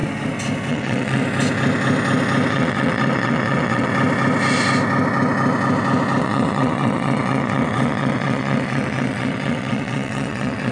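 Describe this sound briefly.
RC model Scania T530 truck's sound module playing a diesel truck engine through its small speaker.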